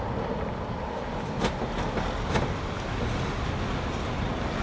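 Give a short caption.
Steady low running noise of a traffic management truck's engine as it moves slowly along, with a few faint knocks over it.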